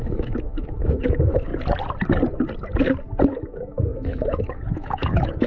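Water gurgling and sloshing around an underwater camera as a diver swims with fins, in irregular surges.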